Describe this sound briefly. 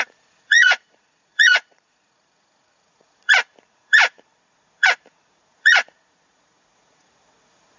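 Roe deer call imitating a doe's high-pitched 'fiep' during the rut, used to draw in a buck. It gives eleven short, clean squeaks: the first three are held at one pitch, and the later, quicker ones drop sharply in pitch at their ends.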